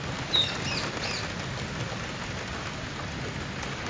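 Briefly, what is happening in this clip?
Steady rain with low rumbles of thunder, cutting in after a brief silence.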